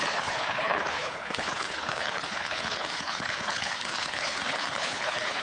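Gunfire: many sharp shots in rapid, irregular succession, with a steady noise underneath.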